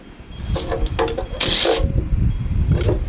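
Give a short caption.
A DeWalt cordless drill fitted with a socket runs in short bursts, backing out the oil pan bolts on a small-block Chevy 350.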